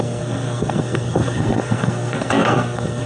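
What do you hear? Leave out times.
A steady low hum.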